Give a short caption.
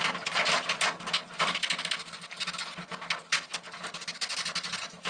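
A wad of paper towel rubbing and wiping the inside of a black metal IKEA trash can in quick scratchy strokes. Later come lighter handling knocks and clicks against the can.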